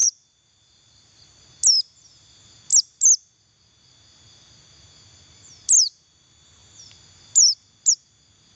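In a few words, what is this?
white-eye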